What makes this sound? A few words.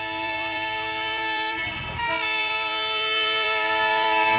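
train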